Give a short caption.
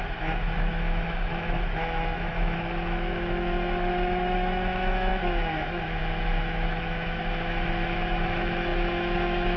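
Onboard sound of a Fiat 124 race car's twin-cam four-cylinder engine at racing speed.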